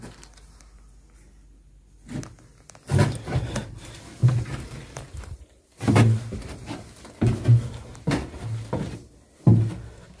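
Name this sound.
footsteps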